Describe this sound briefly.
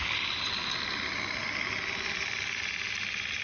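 Regner Class A Climax, a live-steam model geared locomotive, running past on garden-railway track with hissing steam and running noise.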